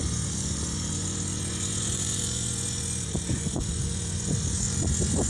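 Quad ATV engine running steadily at a low, even note, with a sharp knock about three and a half seconds in and several softer knocks near the end.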